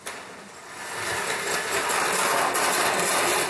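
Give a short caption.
Coiled resistance wire of a fan heater's heating element being strung around an aluminium element frame: a steady run of metallic rustling, scraping and light clicks as the coil drags over the metal.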